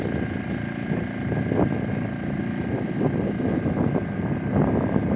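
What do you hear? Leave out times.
Small boat motor running steadily as an inflatable boat moves across calm water, with a steady high tone and uneven wind noise on the microphone.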